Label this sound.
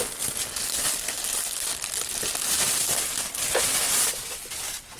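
plastic bag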